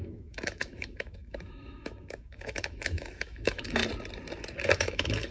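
Crinkly plastic wrapper of a small surprise-toy packet being crumpled and torn open by hand: a run of sharp crackles and snaps, busiest around four to five seconds in.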